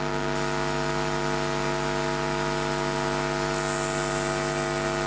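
Steady electrical mains hum and buzz from the sound system, a constant tone with many overtones over faint hiss.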